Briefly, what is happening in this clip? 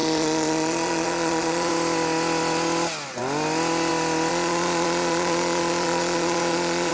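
Echo SRE 2625 26cc two-stroke brush cutter engine revved up to full throttle and held there, with two brief dips where the throttle is let off and squeezed again.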